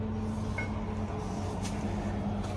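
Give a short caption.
Steady low hum of running shop machinery, even in level throughout, with no strong knock or clank.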